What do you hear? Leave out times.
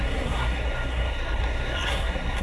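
Truck engine idling, a steady low rumble, with faint voices in the background.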